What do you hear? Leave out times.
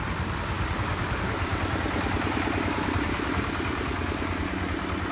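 Diesel engine of a Leyland DAF bitumen tanker running as it creeps along.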